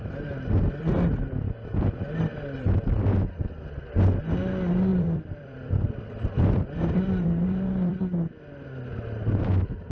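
Stihl FS 460 clearing saw's two-stroke engine revving up and dropping back over and over as its circular blade cuts through spruce saplings, held at high, steady revs twice in the middle. Sharp knocks of the blade striking stems come throughout.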